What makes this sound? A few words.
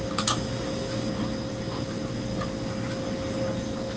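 computer mouse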